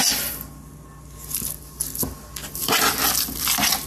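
Ground venison being pressed down by hand into a stainless-steel sausage-stuffer canister to pack out air pockets: soft, irregular squishing and handling noises, with a sharp click against the metal a little after two seconds.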